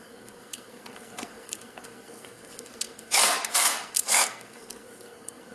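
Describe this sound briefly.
Hand ratchet with a swivel socket working bolts loose.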